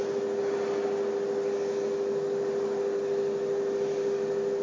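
A steady hum of two held tones over faint hiss, unchanging throughout.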